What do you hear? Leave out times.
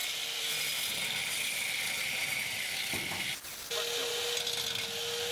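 An angle grinder's cutoff wheel cutting into a steel truck frame rail: a steady high grinding hiss over a thin motor whine.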